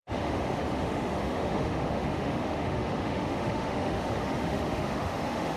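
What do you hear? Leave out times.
Steady rush of ocean surf on a sandy beach, with wind buffeting the microphone.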